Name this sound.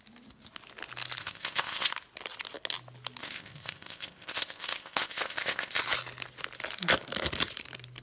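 card pack wrapper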